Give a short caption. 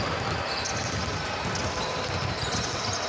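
Basketball bouncing on an indoor court during play, over a steady background din.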